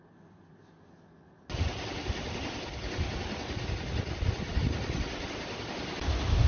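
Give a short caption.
Wind on the microphone and a few metal clinks.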